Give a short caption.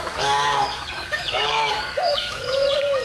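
Chickens clucking, many hens at once, with short repeated calls.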